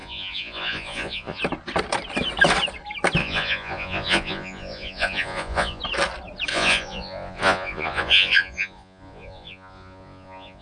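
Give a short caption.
Young Silver Laced Wyandotte chickens peeping and clucking as a flock while they feed, with many quick taps of beaks pecking at a plastic bottle feeder and the ground.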